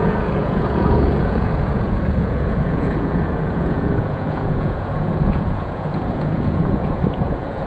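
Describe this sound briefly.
Steady low rumble of a harbour, with small boats' outboard motors running on the water close by.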